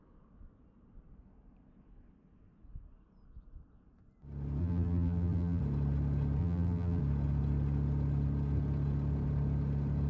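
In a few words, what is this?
outboard motor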